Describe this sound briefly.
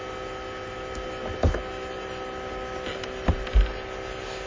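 Scattered keystrokes on a computer keyboard, about six separate taps with a dull thud, over a steady faint electrical hum.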